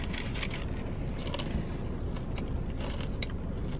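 A bite into a burger and chewing, with short crinkles of its paper wrapper, over the steady low hum of a car's cabin.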